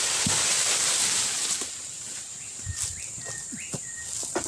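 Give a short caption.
Oil palm fronds rustling as a harvesting sickle on a long pole is worked in the crown.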